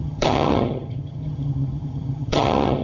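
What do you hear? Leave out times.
.22 rimfire Walther GSP target pistols firing.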